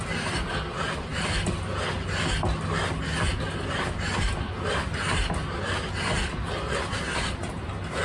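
Rhythmic scuffing and light thuds of a person doing quick squats on artificial turf, feet and hands brushing the ground about once a second, over a low steady hum.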